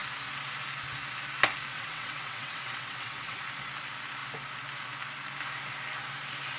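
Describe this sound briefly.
Chicken pieces sizzling steadily in a hot pot with onions and peppers.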